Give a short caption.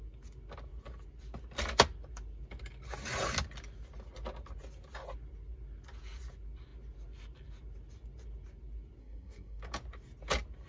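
Paper trimmer's sliding blade cutting strips of paper.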